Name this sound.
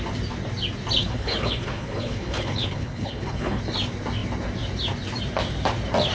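marker squeak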